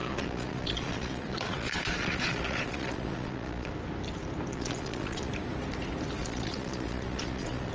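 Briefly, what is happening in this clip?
A person eating jjajangmyeon noodles with wooden chopsticks from a plastic bowl: faint chewing, with scattered short clicks and taps of utensils and bowl.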